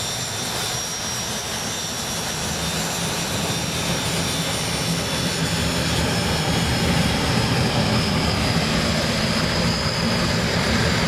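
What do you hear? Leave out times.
English Electric Canberra's twin Rolls-Royce Avon turbojets at taxi power as the jet rolls past, a high whine over a low rumble. The rumble swells as it passes close.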